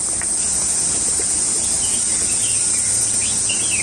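Steady, high-pitched chorus of insects buzzing in the trees, with a few faint bird chirps in the second half.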